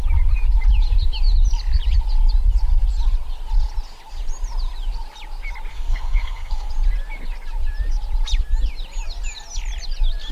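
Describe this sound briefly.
Dry-bush ambience: many short bird chirps over a steady droning chorus of calling animals, under a low rumble of wind on the microphone.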